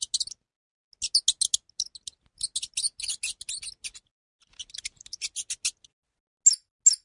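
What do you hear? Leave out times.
Mouse squeaks, high-pitched, coming in quick chattering clusters with short silences between.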